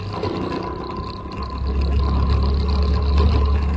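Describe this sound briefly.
Off-road vehicle engine running steadily while driving along a dirt trail, with loud rumbling gusts of wind on the microphone.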